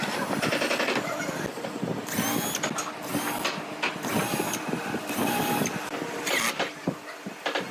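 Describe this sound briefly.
Cordless drill and driver run in a series of short bursts, drilling holes through a pine board and driving screws into it, with the motor pitch sliding as the trigger is feathered.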